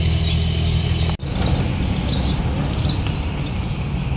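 A steady low hum for about a second and a half, cut off abruptly, then rural outdoor ambience with several short high-pitched chirps from small animals.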